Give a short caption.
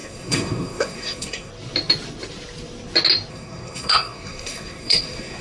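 A metal spoon and dishes clinking off-camera while spices are being readied.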